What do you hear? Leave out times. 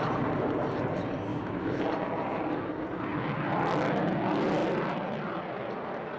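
F-22 Raptor's twin F119 turbofan engines in loud jet noise as it manoeuvres overhead.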